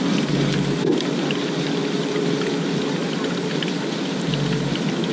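Light rain pattering on the lake and a plastic kayak: a steady soft hiss with scattered small drop ticks, and a single short knock about half a second in.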